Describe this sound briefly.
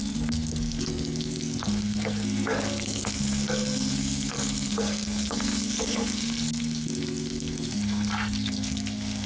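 Red onion, spring onion, pounded lemongrass paste and dried red chillies sizzling in hot oil in a wok, stirred and scraped with a wooden spatula, with frequent crackles and scrapes over a steady sizzle.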